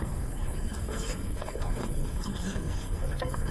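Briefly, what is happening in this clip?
Eating by hand from a metal plate.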